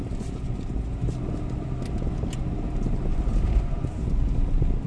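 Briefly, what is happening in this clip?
A four-wheel-drive vehicle driving off-road: a continuous heavy engine and tyre rumble, with the engine's pitch rising and falling as it works over the terrain.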